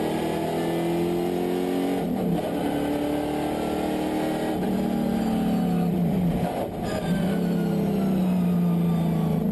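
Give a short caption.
Racing engine of a VK Commodore sports sedan, heard from inside the cabin, working through the gears on track.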